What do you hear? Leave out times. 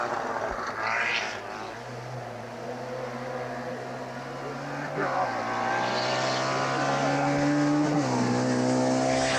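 Race car engine running hard up a mountain road.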